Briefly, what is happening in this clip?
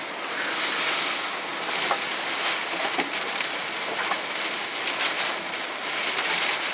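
Heavy rain hitting a car's windshield and roof, heard from inside the moving car: a dense, steady hiss that swells and eases.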